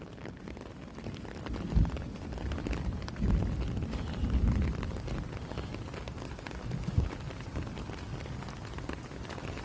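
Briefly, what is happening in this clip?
Steady rain falling, mixed with muddy floodwater running over the ground, with a few dull thumps.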